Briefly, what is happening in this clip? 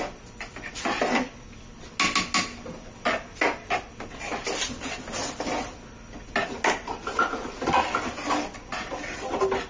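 Metal ladle stirring a simmering tapioca-flour and sugar mixture in a large aluminium pot, with irregular clinks and scrapes as it knocks and drags against the pot's sides and bottom.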